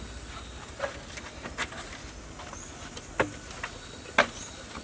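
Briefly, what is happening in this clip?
Green bamboo poles knocking and clacking now and then as the bamboo boat frame is handled.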